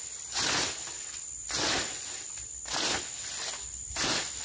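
Hand hoe chopping and scraping weeds out of soil, four regular strokes about one every second and a quarter.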